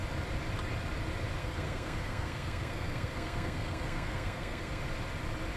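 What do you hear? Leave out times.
Cessna Citation Bravo's twin Pratt & Whitney PW530A turbofan engines running steadily at taxi power, heard inside the cockpit as a loud, even rushing drone with faint steady whine tones in it.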